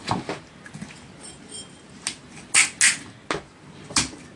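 Handling noises on a desk: a few short, sharp plastic clicks and crinkles as packaging is moved aside and a plastic bottle is picked up. There are two louder clicks in quick succession about three seconds in.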